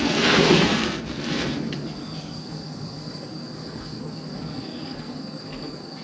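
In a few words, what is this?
insects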